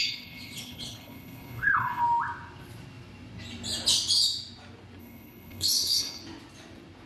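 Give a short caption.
African grey parrots calling.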